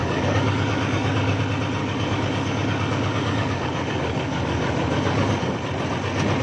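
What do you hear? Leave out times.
Old backhoe's diesel engine running from inside the cab.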